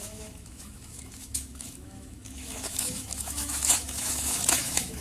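Black plastic mailer bag rustling and crinkling in the hands as it is cut open with scissors. It is quiet at first; the crinkling picks up about halfway through, with a few sharp snaps near the end.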